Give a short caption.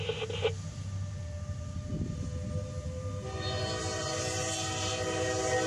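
Norfolk Southern freight train passing, with a steady low rumble and wheels clicking over the rails.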